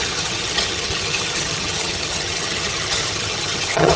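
Melted butter and ground beef sizzling softly and steadily in a skillet. A sharp knock of the wooden spoon against the pan comes at the very end.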